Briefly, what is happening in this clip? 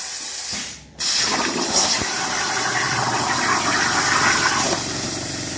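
CNC plasma torch cutting sheet metal: a steady, loud hiss of the arc and its compressed air.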